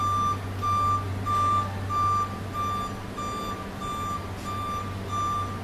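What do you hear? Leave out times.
Warning beeper of a Combilift Combi-CW walk-behind stacker sounding while it travels.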